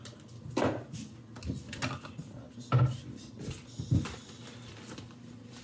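Kitchen work clatter: four separate knocks and clunks of cookware or cupboards being handled, about a second apart, the loudest about three seconds in.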